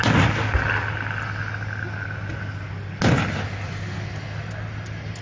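Aerial firework shells bursting: two loud booms about three seconds apart, the first followed by a smaller bang, over a steady low hum.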